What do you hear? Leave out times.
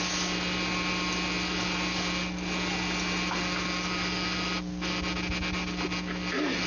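Steady electrical mains hum, with a few short, sharp clicks scattered through it.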